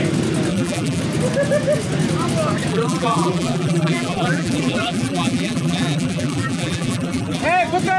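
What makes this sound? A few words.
truck burnout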